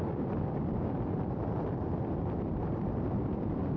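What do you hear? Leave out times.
Steady wind and road noise of a car driving along a country highway.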